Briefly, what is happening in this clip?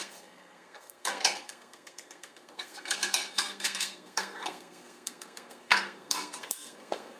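Irregular metallic clinks and clatter of an adjustable wrench and a threaded tailstock screw being worked on a steel lathe frame, as wooden spoke pieces are clamped in place.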